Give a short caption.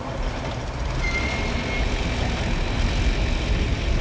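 Heavy machinery engines running steadily at a distance, a low continuous rumble.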